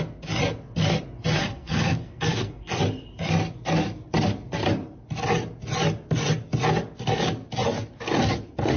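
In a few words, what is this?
ice scraping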